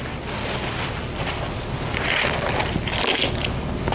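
Plastic bag crinkling and rustling as hands rummage through it, in bursts that peak about three seconds in.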